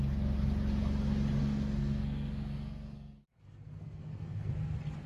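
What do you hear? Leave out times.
Outboard motor of a small aluminium boat running steadily under way, with wind and water rushing.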